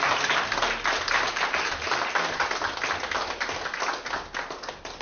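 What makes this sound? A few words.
applause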